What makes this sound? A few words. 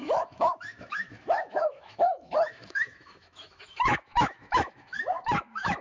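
dog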